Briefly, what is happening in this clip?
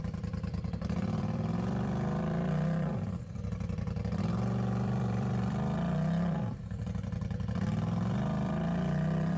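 Rock-crawling tube-chassis buggy's engine revving up and letting off over and over under load as it climbs a steep rock slab.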